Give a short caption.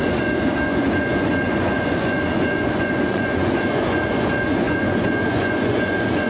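Freight train of autorack cars rolling steadily past, its wheels running over the rails, with a steady high-pitched tone held throughout.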